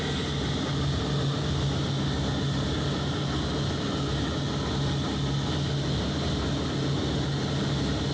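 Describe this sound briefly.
The B-17 bomber's Wright R-1820 Cyclone nine-cylinder radial engines running with a steady, loud drone, heard from inside the aircraft while it is on the ground. The pitch holds level throughout, with no run-up to takeoff power.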